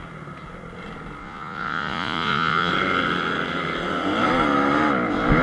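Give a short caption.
Honda CRF250R's single-cylinder four-stroke engine revving hard and falling back again and again as the motocross bike is ridden around a dirt track, heard on board.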